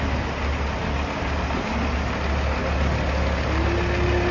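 Semi truck running: steady diesel engine and road noise, with a faint engine tone drifting slightly upward near the end.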